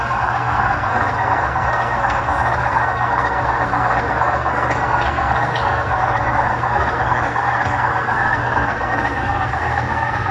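Engine idle from an HO scale model diesel locomotive's sound decoder, running steadily through its small speaker.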